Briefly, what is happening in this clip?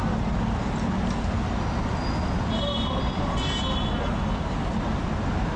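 Busy city street ambience: a steady rumble of road traffic, with passers-by talking.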